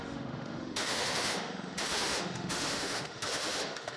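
Four long bursts of automatic gunfire, each about half a second long, starting about a second in, with a few single cracks near the end. A helicopter's engine and rotor drone is heard before the bursts.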